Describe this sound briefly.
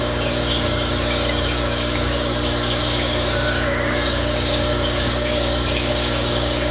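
A turtle tank's filter pump running: a steady hum with a faint wash of moving water. A few faint, short high chirps sound now and then.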